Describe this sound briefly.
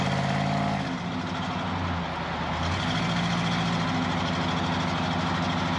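A pickup's 305 V8 engine and exhaust heard from beneath the moving truck, over tyre and road noise.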